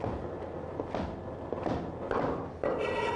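Chef's knife slicing wild mushrooms on a plastic cutting board: about five sharp knocks of the blade meeting the board, spaced roughly half a second to a second apart.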